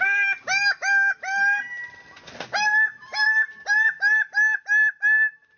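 Male greater bird-of-paradise giving its loud, repeated display call. First comes a run of about five short calls, each rising sharply at the start and then held. After a short pause comes a quicker run of about ten, which stops shortly before the end.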